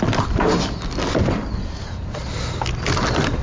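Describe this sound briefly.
Shrink-wrapped cases of plastic drink bottles being handled: plastic crinkling with irregular knocks and thumps as the cases are moved and set down. A low steady rumble runs underneath.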